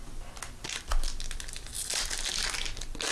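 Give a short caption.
Foil trading-card pack wrappers torn open and crinkled by hand, in a long run of short crackling rustles with brief pauses between them.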